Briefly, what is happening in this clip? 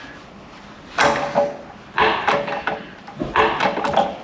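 Sharp metallic clanks and knocks, about a dozen in irregular clusters, each with a brief ring: metal parts and tools being handled around a shop press.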